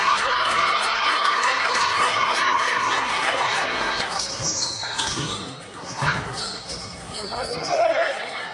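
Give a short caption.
Indoor basketball game sound in a large echoing gym: voices calling, a basketball bouncing on the court, and a long held tone that falls slowly in pitch.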